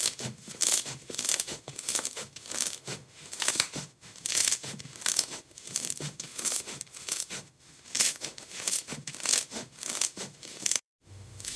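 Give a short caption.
Hands squishing and pressing slime, with quick sticky pops and crackles.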